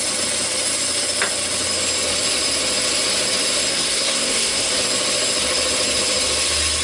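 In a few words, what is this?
bandsaw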